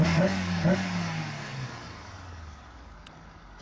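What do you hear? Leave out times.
Small Kia Picanto petrol engine revved in a quick series of throttle blips, with sharp loud pops at each blip.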